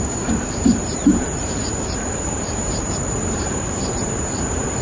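A steady, high cricket trill, with a few short low pulses about 0.4 seconds apart that stop in the first second and a half.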